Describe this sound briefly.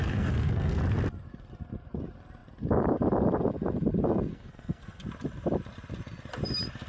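Heavy wind rush on the microphone while riding a Honda Pridor 100 motorcycle along a road.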